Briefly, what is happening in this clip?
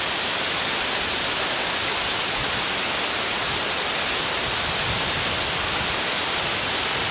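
Steady rushing noise of water pouring over a wide dam spillway, even and unbroken.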